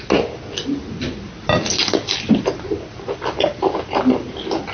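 Close-up mouth sounds of a person biting into and chewing fried chicken covered in cheese sauce: open-mouthed chewing with a string of short wet smacks, a burst of them around two seconds in.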